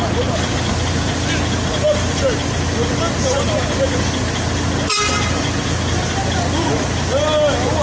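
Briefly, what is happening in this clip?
Phone-recorded street noise.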